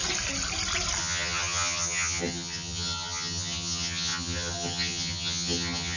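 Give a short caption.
Hot oil deep-frying battered chicken, sizzling and bubbling steadily.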